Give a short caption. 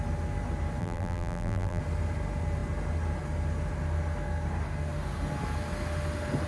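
MerCruiser 4.3L V6 sterndrive of a Bayliner 185 bowrider running at high speed on a full-throttle run.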